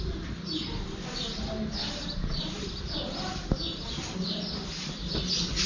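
Small birds chirping over and over, about two short chirps a second, with a single faint knock about three and a half seconds in.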